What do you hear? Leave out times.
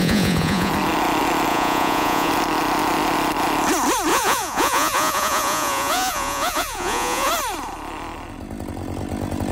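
Husqvarna 545 two-stroke chainsaw running again on its repaired spark plug thread.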